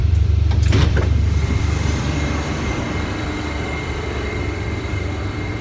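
Steady low rumble of a moving vehicle heard from inside, with a faint high whine and one short click about a second in.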